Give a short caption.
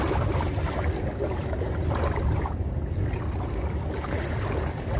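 Wind buffeting the microphone in a steady low rumble.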